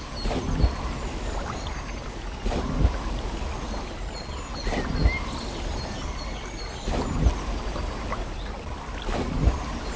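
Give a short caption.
Wooden waterwheel turning in a river.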